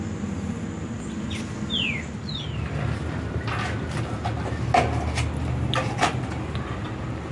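A few short falling bird chirps, then a handful of sharp clicks and knocks from a wire-hung root-ball fern being hung on a wall hook, the loudest about four and a half seconds in. A faint siren starts to rise near the end.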